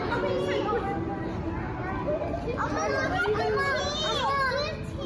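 Children's voices: kids talking and calling out with high-pitched voices, louder and busier in the second half.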